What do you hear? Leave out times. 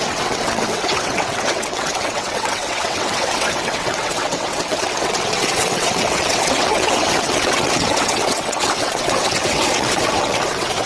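Splashing, churning water as a crowded shoal of large river fish thrashes at the surface, snatching grain thrown to them.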